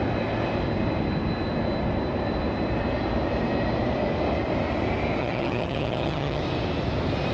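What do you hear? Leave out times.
Boeing 747 freighter's jet engines running steadily with a high whine while it holds on the runway. Later on, the whine rises in pitch and the rush grows a little louder as the engines spool up for the takeoff roll.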